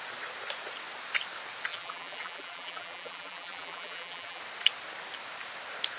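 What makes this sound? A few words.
clicks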